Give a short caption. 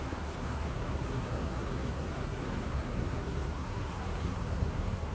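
Fast-flowing floodwater rushing in a steady noisy wash, with a vehicle engine running underneath.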